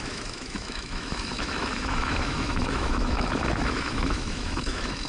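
Mountain bike rolling over rough singletrack: tyre noise on dirt and rattling of the bike, with many small knocks from bumps and a low rumble of wind on the camera microphone. It gets louder about one and a half seconds in.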